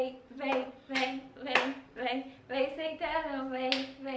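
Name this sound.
woman chanting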